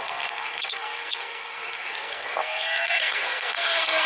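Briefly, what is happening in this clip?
A cloth rag wiping and rubbing a plastic go-kart body panel, with scattered light clicks and taps as the panel and an aerosol can are handled.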